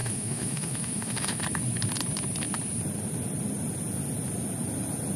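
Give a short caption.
Heavy rain falling steadily on a tent.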